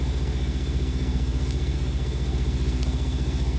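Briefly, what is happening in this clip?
Kawasaki Ninja 300's parallel-twin engine idling steadily, warming up.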